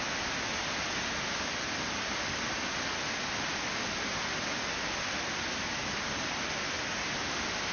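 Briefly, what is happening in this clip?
Dismal Falls' whitewater pouring over rock ledges at close range: a loud, steady rush of falling water.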